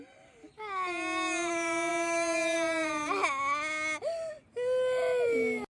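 A child wailing in two long, drawn-out cries. The first lasts about three seconds, with a brief jump in pitch near its middle. The second, shorter cry ends just before the close.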